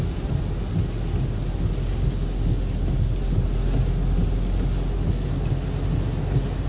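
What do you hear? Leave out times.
Car interior noise while driving on a rain-soaked road in a downpour: a steady low rumble of engine and tyres, with the hiss of tyre spray and rain on the car.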